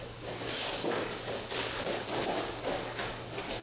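Two wrestlers' shoes shuffling and stepping on a wrestling mat, with soft irregular scuffs as they grip and move each other. A short, sharp high squeak comes just before the end.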